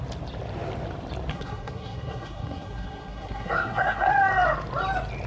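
A rooster crowing once, about three and a half seconds in: a loud call of under two seconds whose pitch rises and then falls. Before it, faint soft knocks of potato chunks being dropped into the pot of simmering curry.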